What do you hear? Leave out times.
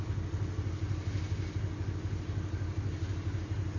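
Ship's engine running steadily with a low, even hum, heard on deck while under way, over a hiss of wind and wake water.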